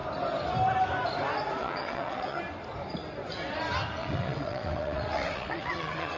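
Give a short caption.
Basketball dribbling on a hardwood gym floor, under the steady chatter of a crowd of spectators.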